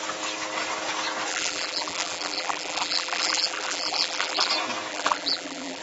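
Many short, high chirps from small birds over a faint steady hum, while hot water is poured from a kettle into a metal bowl.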